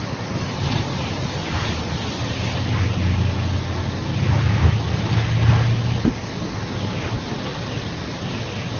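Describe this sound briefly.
Wind gusting on the microphone over a steady wash of sea noise, with irregular buffeting thumps.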